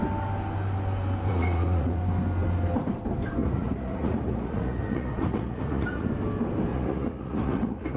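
Running noise inside a JR East E531 series electric train in motion: wheels rumbling on the rails with scattered rail-joint clicks. A steady low hum stops about two and a half seconds in, and a faint falling whine comes near the end.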